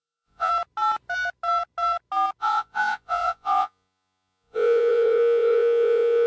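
Telephone keypad dialing tones: ten short two-note beeps at about three a second, followed by a steady phone line tone held for about two seconds. A bouncy, game-style tune of quick notes begins near the end.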